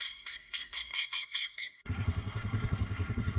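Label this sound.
fox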